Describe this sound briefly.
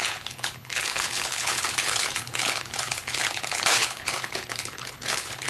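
Clear plastic bags of LEGO pieces crinkling as they are handled and one is pulled open.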